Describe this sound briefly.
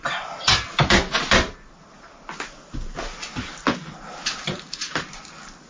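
Metal kitchen tongs clicking and tapping against a stainless steel pot and a baking tray as roasted peppers are picked up and dropped into the pot. Scattered light clicks.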